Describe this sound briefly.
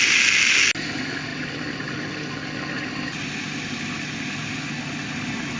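Water churning in a tank, with a steady motor hum under it. The sound shifts abruptly several times.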